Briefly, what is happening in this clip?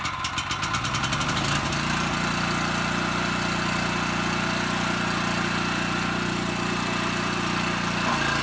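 Small portable generator engine started on choke.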